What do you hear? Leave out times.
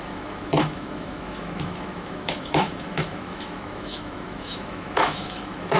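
Small knife blade cutting and scraping through a moulded sand figure, the packed sand giving crisp, irregular crunches and crackles as it crumbles.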